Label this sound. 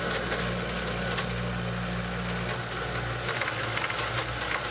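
soybean grinder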